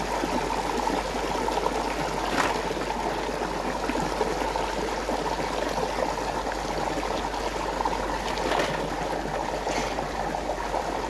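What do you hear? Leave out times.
Water swirling and rushing steadily in a whirlpool.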